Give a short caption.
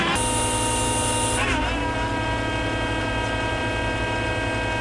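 Kubota SVL95-2 compact track loader's four-cylinder diesel engine and hydraulics running steadily with the Bradco HP600 cold planer attached: a low drone under a steady whine, whose pitch jumps abruptly several times.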